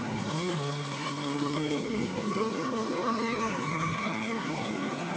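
Radio-controlled racing boats running flat out across the water, several high-revving motors at once. The pitch dips and climbs back about half a second in.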